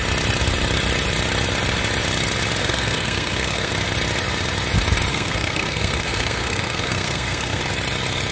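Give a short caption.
Small two-stroke engine of a backpack power sprayer running steadily at a constant speed, with a few low rumbling bumps.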